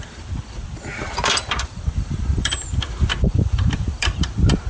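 Scattered metallic clicks and taps of a wrench working the nut onto the alternator's output terminal stud as it is snugged down against its lock washer, a few irregular clicks over low handling rumble.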